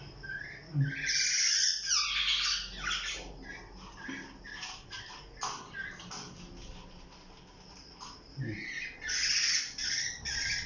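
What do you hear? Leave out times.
Fledgling black-naped oriole squawking.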